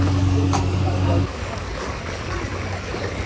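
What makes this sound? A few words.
sea waves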